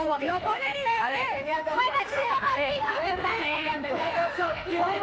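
Several people talking loudly over one another in a heated quarrel, a woman's voice among them, heard through a TV broadcast's sound.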